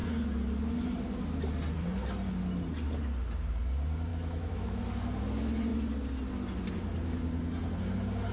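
Engine of a built Jeep TJ rock crawler on 40-inch tires revving up and down in slow surges as it crawls up and over rocks.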